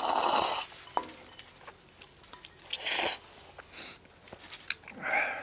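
A person eating black-bean instant noodles close to the microphone: a loud slurp of noodles lasting about a second, then further shorter slurps and mouth noises about two and a half and four and a half seconds in, with a few light clicks of chopsticks between.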